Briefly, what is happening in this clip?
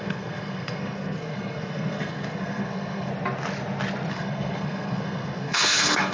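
Drawn-arc stud weld from a Taylor 1200 stud gun.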